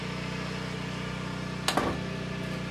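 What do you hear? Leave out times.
Sandpaper rubbing back and forth on a wooden axe handle, hand-sanding old paint and finish off the Collins double-bit axe's handle.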